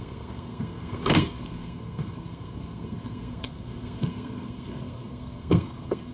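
Hollow plastic knocks and clunks from a children's ride-on toy car as its door and seat parts are handled and shut, with two loud thuds, one under one and a half seconds in and one about five and a half seconds in, and a few lighter clicks between them.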